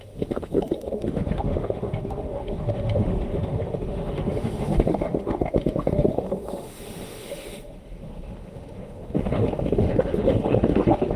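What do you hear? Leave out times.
Scuba diver breathing through a regulator underwater: a short hiss on each inhalation.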